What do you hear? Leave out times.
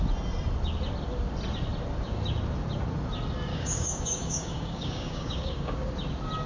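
Small birds chirping in quick, repeated short notes.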